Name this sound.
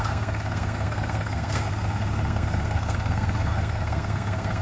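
tractor engine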